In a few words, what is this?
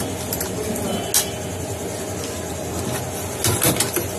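bell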